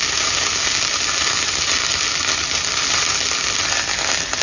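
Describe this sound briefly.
Hamburger patty sizzling as it fries in a cast-iron skillet under a cast-iron burger press.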